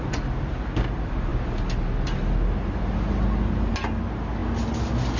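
Steady low rumble of street traffic; from about five seconds in, aluminium foil crinkles and crackles as it is folded around a toast sandwich.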